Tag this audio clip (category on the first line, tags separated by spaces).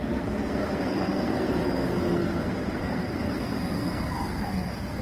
Soundscapes > Urban
streetcar tram transport